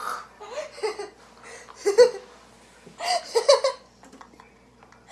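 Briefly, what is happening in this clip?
Girls laughing in several short bursts with quiet gaps between them.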